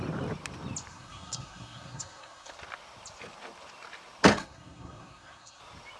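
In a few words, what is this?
camera handling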